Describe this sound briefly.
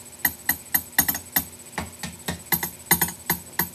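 Bare hands slapping and clapping together.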